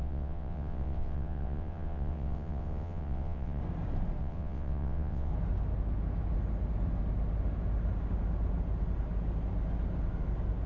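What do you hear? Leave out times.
Scania R520 truck on the move: a steady low engine drone with road and tyre noise, even throughout with no gear changes or sudden events standing out.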